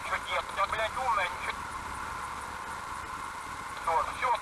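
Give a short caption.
Indistinct voices inside a car cabin, over a steady electrical hum.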